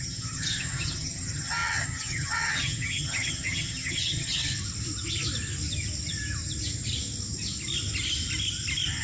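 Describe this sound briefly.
Birds chirping and calling on and off in short, scattered calls, over a steady high-pitched whine and a low background rumble.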